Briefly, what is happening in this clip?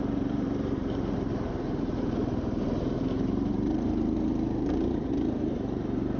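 Predator 212 single-cylinder engine on a riding mower, running under load as the mower drives along, its pitch rising and falling repeatedly with the throttle and load.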